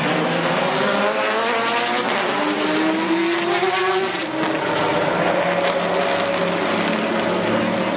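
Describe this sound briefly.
Several race cars' engines running hard as they pass along the track, overlapping one another. Their pitch climbs in repeated steps as the cars accelerate up through the gears.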